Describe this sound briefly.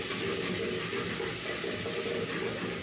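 A wooden spoon knocks and scrapes as chopped onion is pushed off a plastic cutting board into a pot of hot oil and browned garlic.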